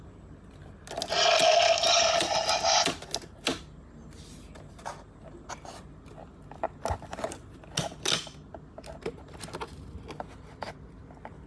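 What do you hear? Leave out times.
Plastic toy packaging being handled: scattered clicks, taps and scrapes of the clear plastic tray and ties around a boxed dinosaur figure.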